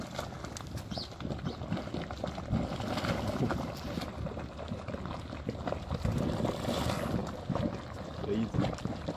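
Geothermal mud pool boiling: thick mud bubbles bursting in frequent, irregular plops.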